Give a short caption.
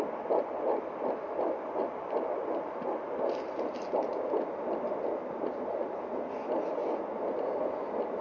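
Handheld home fetal Doppler playing an 11-week fetus's heartbeat through its speaker: a fast, even pulsing at about 160 beats a minute.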